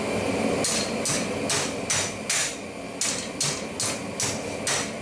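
Hand hammer striking a red-hot steel bar on a steel anvil, about two to three blows a second, bending the bar down over the anvil's edge into a right angle. A steady low rushing noise runs underneath.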